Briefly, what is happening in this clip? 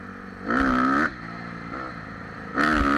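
Dirt bike engine running while riding, its pitch rising and falling with the throttle.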